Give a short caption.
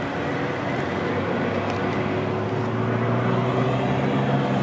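Road traffic passing on the street beside the crossing.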